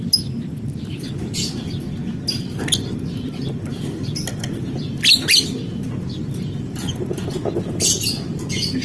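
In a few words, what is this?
lovebird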